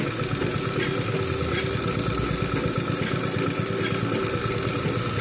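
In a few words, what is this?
sewing machine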